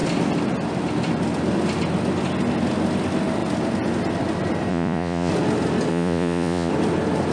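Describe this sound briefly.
2010 Scania K280 city bus's diesel engine and road noise heard from inside the passenger cabin while the bus drives, a steady hum with scattered light rattles.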